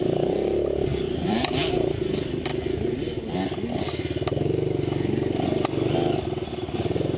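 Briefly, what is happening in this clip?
A 65cc-class two-stroke dirt bike engine running hard on a trail, revs rising and falling with the throttle, heard from the rider's helmet.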